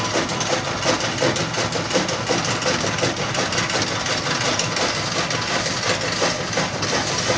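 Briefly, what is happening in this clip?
Many rabbits chewing fresh greens: a dense, steady run of rapid crunching clicks.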